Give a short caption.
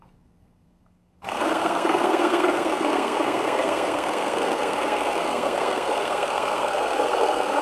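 Cordless drill driving a jigsaw adapter, its reciprocating blade sawing through a board of dry, hard mahogany.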